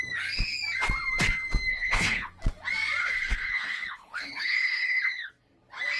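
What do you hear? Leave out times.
Kids screaming on a fast-spinning teacup-style ride: a run of about six long, high, held screams.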